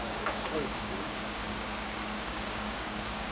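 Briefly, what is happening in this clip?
Scattered clinks and knocks of hand tools and metal parts as the front end of a car is taken apart, over a steady low hum.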